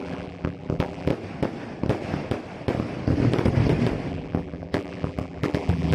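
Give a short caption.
Fireworks display.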